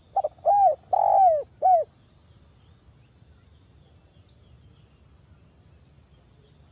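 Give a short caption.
Spotted dove cooing.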